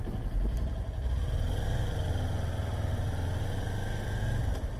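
Kawasaki Ninja 400's parallel-twin engine running as the bike rides off, getting louder and rising in pitch about a second in.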